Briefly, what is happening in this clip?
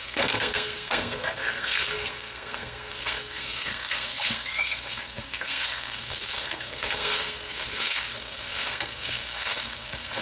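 Scrambled eggs sizzling in a frying pan while a spatula stirs and scrapes them against the pan, with a few sharper knocks now and then.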